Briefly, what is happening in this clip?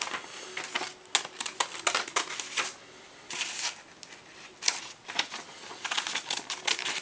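Scissors snipping through a sheet of printer paper, cutting out a mailing label: a fast run of sharp clicking cuts and paper rustle, broken by a couple of short pauses. The scissors are blunt and struggle to cut.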